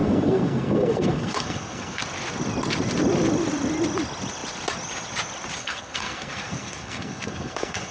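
Tennis ball struck by rackets during a point: sharp pops, the loudest about one and a half seconds in and near the middle, with fainter knocks of the ball and feet between.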